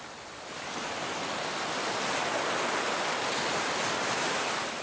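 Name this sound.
ocean waves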